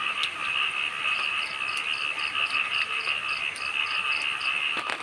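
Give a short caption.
Night chorus of frogs and insects: steady high trilling.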